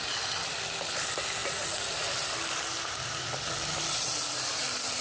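Raw mutton pieces sizzling as they fry in hot ghee in a clay cooking pot, with a wooden spatula stirring and faintly clicking and scraping against the pot; the meat's own water is cooking off into the ghee.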